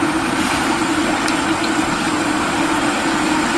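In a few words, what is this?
river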